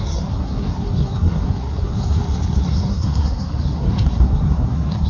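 Outdoor garden ambience: small birds chirping faintly, with short high calls and a quick trill a little over one and a half seconds in, over a low steady rumble.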